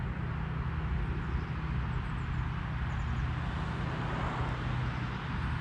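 Steady rolling rumble of a recumbent trike's tyres on the road, with a few faint high chirps now and then.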